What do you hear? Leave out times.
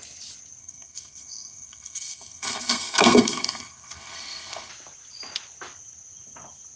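Metal gramophone spring barrel being handled on a workbench.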